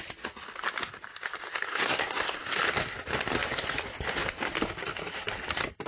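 Brown wrapping paper crinkling and rustling continuously as it is handled and unwrapped from a bullet mold half.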